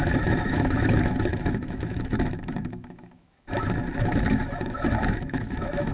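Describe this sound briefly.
Onboard sound of a Traxxas Stampede RC truck driving through snow: its motor and drivetrain whine over the rumble of the chassis and tyres in the snow.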